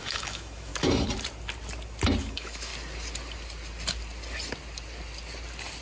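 Wet mud being scooped with a trowel and slapped onto the rim of a tandoor's lid to seal it shut: two loud wet slaps about a second and two seconds in, with lighter taps and scrapes of the trowel around them.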